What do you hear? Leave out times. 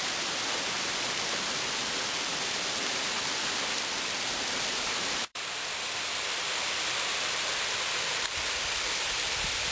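Small forest waterfall cascading over boulders into its stream, a steady rushing of water.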